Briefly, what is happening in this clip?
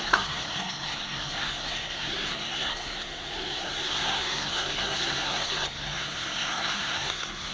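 Chicken mince and chopped vegetables sizzling steadily in a hot frying pan, with a few sharp clicks along the way.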